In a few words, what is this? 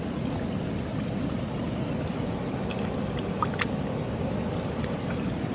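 stream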